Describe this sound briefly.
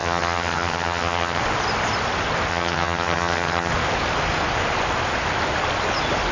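Shallow creek running over pebbles and rocks, a steady rush of water.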